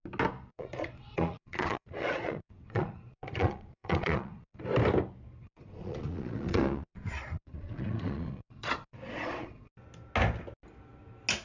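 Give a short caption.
Small makeup products and containers being picked up and set down one by one on a hard vanity top and into clear plastic drawer organizers.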